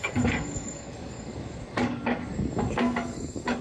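A series of sharp metallic clanks and knocks, about six at irregular intervals, each with a brief low ring, over a steady low rumble.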